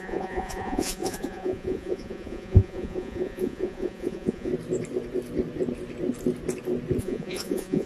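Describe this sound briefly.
Close-up eating sounds: a metal spoon clicking and scraping in a glass jar.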